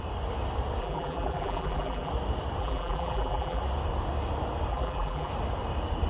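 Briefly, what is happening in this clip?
A katydid stridulating, rubbing its wings together: a steady, rhythmic high-pitched rasping call repeated without a break.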